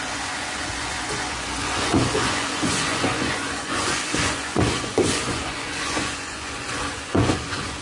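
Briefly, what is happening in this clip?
Onion-tomato masala sizzling steadily in a kadai as raw chicken pieces are dropped in with a few sharp knocks.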